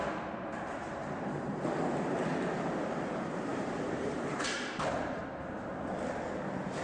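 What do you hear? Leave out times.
Skateboard wheels rolling over smooth concrete, broken by sharp wooden clacks of the board.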